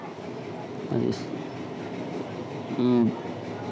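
A man makes two short voiced sounds, a faint one about a second in and a louder one about three seconds in, over a steady background rumble.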